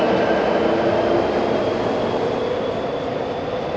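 Steady jet aircraft drone with several high whining tones over a noisy rush, slowly fading.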